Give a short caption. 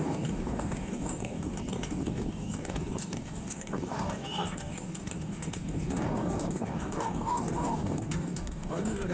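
A pair of racing bulls pulling a flat-bed cart along a paved road, their hooves clopping, while the men on the cart shout calls at them to drive them on.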